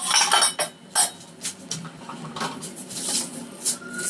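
Steel kitchen utensils and containers clinking, a quick cluster of sharp clinks in the first second and one more a moment later, then softer clatter. Near the end, cumin seeds are tipped from a small steel bowl into hot oil in a frying pan.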